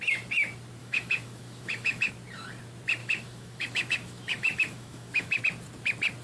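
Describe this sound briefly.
Runner duckling peeping: short, high peeps in quick runs of two to four, over and over, with a few longer calls that dip in pitch.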